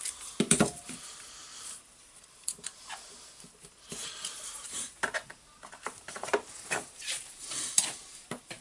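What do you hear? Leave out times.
Cordless drill-driver backing out the screws of a cap on a demolition hammer's housing: two runs.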